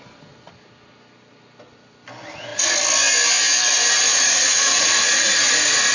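A power cutting tool spins up about two seconds in, then runs loud and steady as it cuts through the overlong end of a solar-panel mounting rail.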